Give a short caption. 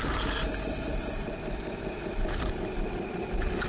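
Engine sound of a radio-controlled scale model Scania R620 truck, its sound module running a steady pulsing diesel engine note through a small speaker as the truck starts off and drives slowly forward. A few short noisy bursts cut in.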